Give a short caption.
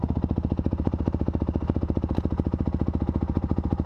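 Honda CRF450R dirt bike's single-cylinder four-stroke engine idling steadily, close up, with an even, rapid beat and no revving.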